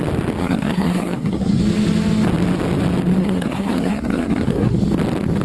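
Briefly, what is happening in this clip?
Gaui 330X-S quadcopter's brushless motors and propellers buzzing steadily, recorded by the GoPro riding on it, with heavy wind noise on the microphone.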